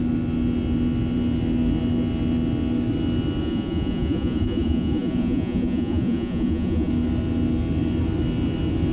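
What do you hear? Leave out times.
Airbus A321's jet engines running at climb power, heard from inside the cabin: a steady drone with a low hum and a faint high whine held level throughout.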